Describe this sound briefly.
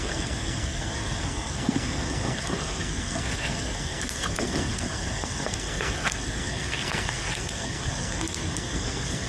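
Scattered light clicks and taps as bamboo skewers are worked through a whole raw chicken by hand.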